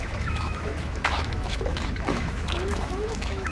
Novigrad, Croatia - three round and two square holes
sounds of sea with evening city hum, steps, small owl, seagulls ... at the edge of small concrete pool
13 July 2013, 22:00